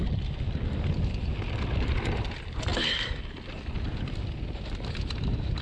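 Wind buffeting the microphone as a mountain bike rolls down a dirt trail, with tyre rumble and rattling clicks from the bike over rough ground. Two brief higher hissing bursts come about three seconds apart.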